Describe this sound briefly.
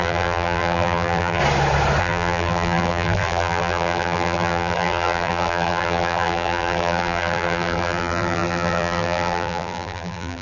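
Tata Hitachi EX70 tracked excavator's diesel engine running steadily, with several sharp metal clanks as its steel tracks work along the truck's steel bed.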